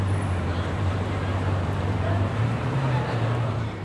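A Ferrari's engine and exhaust running at low revs as the car pulls slowly away: a steady deep rumble, with street traffic noise behind it.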